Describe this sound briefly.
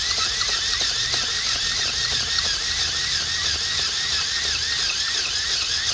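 Cordless drill turning a K-Brands multi-purpose auger bit down into hard, dry dirt: the motor whines under load with a wavering pitch.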